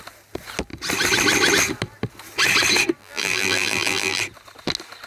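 Airsoft electric rifle firing three fully automatic bursts of rapid, even shots, each just under a second long, with a few single sharp cracks between them.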